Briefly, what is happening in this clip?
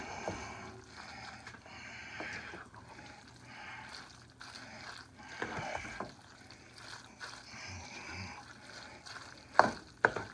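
A wooden spatula stirring and tossing spaghetti in a frying pan. Its wood knocks and scrapes against the pan at an irregular pace, mixed with wet stirring sounds from the sauced noodles.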